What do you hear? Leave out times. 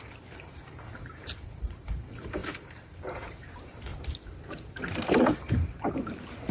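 Fishing net hauled up by hand into a small boat: wet netting rustling, water splashing and dripping off it, with scattered knocks.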